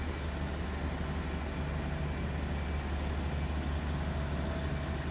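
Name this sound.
engine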